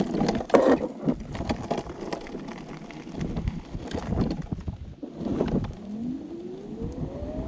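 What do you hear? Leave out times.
Homemade electric go-kart with hoverboard hub motors rolling over gravel, its wheels crunching and clattering.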